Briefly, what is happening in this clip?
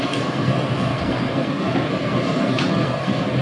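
Egg and onion omelette frying in a nonstick pan over a gas burner: a steady sizzling hiss.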